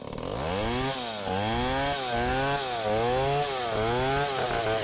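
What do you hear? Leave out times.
Large 070-class two-stroke chainsaw ripping lengthwise through a mahogany log at full throttle, its pitch sagging slightly under load.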